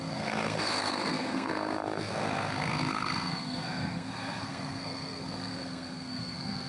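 Mikado LOGO 800 electric RC helicopter in flight: rotor blades whooshing over a steady high motor whine. It swells loudest about half a second in during a close manoeuvre, then settles quieter and steadier as the helicopter hovers farther off.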